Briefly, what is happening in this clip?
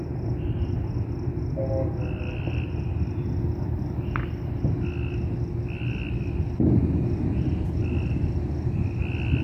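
Fireworks banging at irregular intervals, about ten reports.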